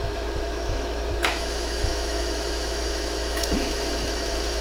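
Jewelry laser welder's steady machine hum, with a sharp snap of a laser pulse about one and a half seconds in and another about two seconds later, as pulses fuse fine gold wire into holes in a hollow gold earring.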